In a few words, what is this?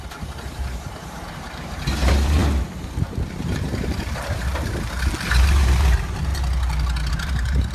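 truck engine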